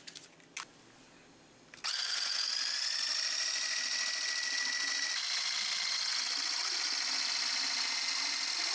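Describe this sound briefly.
A string of irregular sharp clicks and taps, typical of raw eggs being cracked one after another into a strainer.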